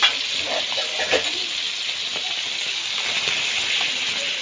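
Tilapia frying in hot oil in a pan: a steady sizzle with a couple of sharp crackles, one just after the start and one about a second later.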